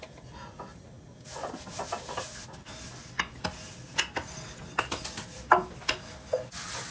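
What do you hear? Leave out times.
A kitchen knife cutting rolled dumpling dough on a marble pastry board, its blade tapping and scraping the stone in scattered sharp clicks, along with hands pressing and handling the dough.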